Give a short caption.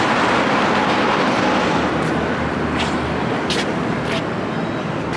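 Road traffic noise.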